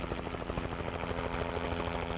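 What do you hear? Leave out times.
Bell 505 Jet Ranger X helicopter, its turboshaft engine and two-blade main rotor running steadily through an approach, a low hover and setting down on grass with the rotor still turning.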